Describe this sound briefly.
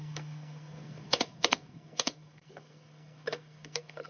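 Pneumatic brad nailer firing again and again, sharp irregular shots, some in quick pairs, as it drives brads into pine slats.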